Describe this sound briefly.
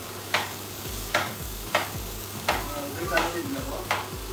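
Knife chopping green capsicum on a plastic cutting board.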